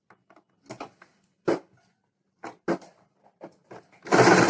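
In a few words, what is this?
sewing machine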